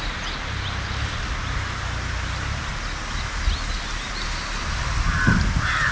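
Wind rumbling on the microphone, with faint bird chirps. Near the end a crow caws twice and there are a few low thumps.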